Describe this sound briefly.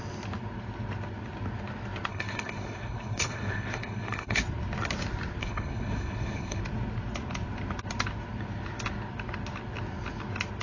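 Light, scattered clicks and taps of a precision screwdriver working the small screws out of the metal back of an ALBA personal cassette player, and of the player being handled.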